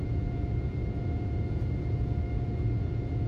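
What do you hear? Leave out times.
Boeing 787-9 Dreamliner heard from inside the cabin during the climb after takeoff: a steady low roar of the jet engines and airflow, with a constant whine held above it.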